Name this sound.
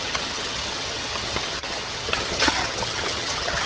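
wind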